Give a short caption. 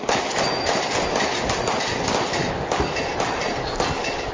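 Rapid handgun fire in fast strings of shots through a practical pistol stage, with steel targets ringing briefly when hit.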